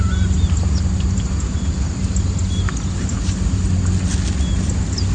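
Steady, faint engine drone of a distant motorized backpack sprayer at constant speed as it mists a rice crop, with a few faint bird chirps.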